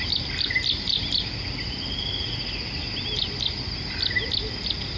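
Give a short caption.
Wild birds calling over a steady high-pitched insect drone.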